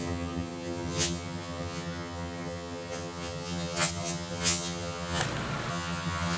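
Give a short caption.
Footsteps and rustling in dry leaf litter, with scattered crackles and snaps of twigs and leaves as someone moves about the forest floor on foot.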